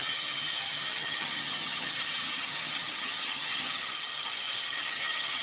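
Sawmill band saw running and ripping a long mango-wood log lengthwise: steady loud machine noise with a high whine held over it.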